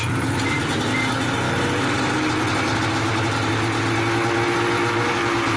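Ski-Doo Rev snowmobile's freshly swapped two-stroke twin engine running at a steady idle, its bodywork off, cutting in suddenly just after the start. The engine speed rises a little and eases back again.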